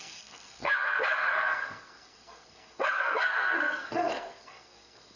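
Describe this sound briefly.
Golden retriever barking in short bursts, one or two barks at a time with pauses between, at a toy RC helicopter it is wary of.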